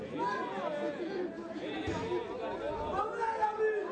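Several voices talking at once, an indistinct babble of overlapping speech.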